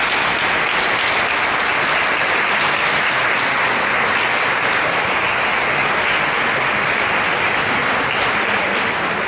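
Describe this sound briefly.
A short hush.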